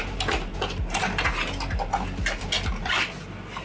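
Cardboard retail box and its clear plastic tray being handled and opened, the tray sliding out of the box: an irregular run of light clicks, taps and rustles.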